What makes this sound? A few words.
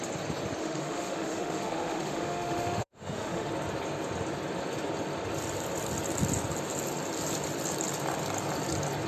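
rocks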